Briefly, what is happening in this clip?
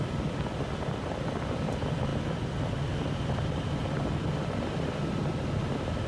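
Helicopter cabin noise in flight: the loud, steady drone of the engine and rotor heard from inside the cabin, with a thin steady whine above it.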